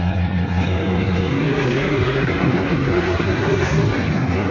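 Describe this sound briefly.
A motor vehicle's engine running close by.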